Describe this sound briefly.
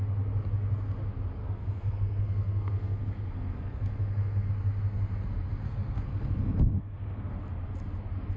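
Passenger train running, heard from inside the carriage: a steady rumble with a low hum.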